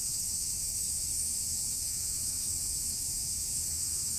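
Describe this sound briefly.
A steady, high-pitched chorus of insects.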